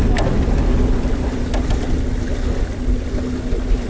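Steady low rumble with a faint constant hum aboard a sailing ship under way, with two sharp clicks in the first half second.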